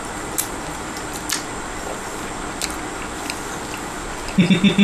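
A crumb-coated fried chicken drumstick being bitten and chewed, with a few faint crunches. Near the end a person's voice breaks in with a quick run of short pulsing sounds.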